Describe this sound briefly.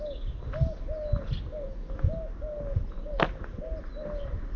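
Birds calling outdoors: a long run of short, quickly repeated low notes, with higher chirps and twitters scattered over it and a low rumble underneath.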